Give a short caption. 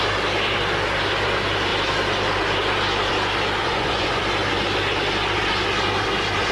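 Steam locomotive working hard.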